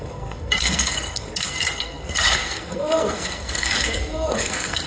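Repeated sharp clinks and scrapes of red clay tile pieces being chipped and worked by hand with a tool on gravel, starting about a second in.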